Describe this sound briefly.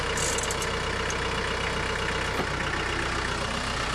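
Branson 3725 tractor's diesel engine running steadily.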